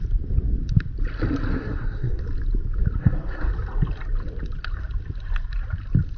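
Underwater camera audio: a muffled low rumble of water moving around the camera, with scattered sharp clicks and crackles.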